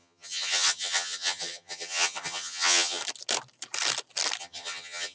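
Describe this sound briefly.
Foil wrapper of a Topps baseball card pack crinkling and crackling as it is torn open, with a few sharper snaps.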